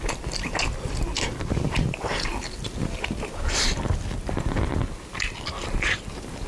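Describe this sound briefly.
Close-miked chewing and biting of meat eaten by hand, with crackly crunches and wet mouth clicks throughout.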